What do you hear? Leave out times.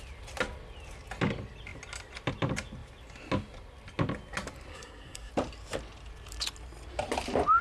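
Scattered knocks and clicks as a metal automatic vent-opener bracket is handled and held against a plywood greenhouse wall.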